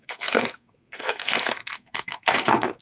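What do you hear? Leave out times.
Trading-card pack wrapper crinkling and tearing as the pack is cut open and the cards are pulled out and shuffled, in irregular bursts of rustling with short pauses between, beginning with a sharp crack.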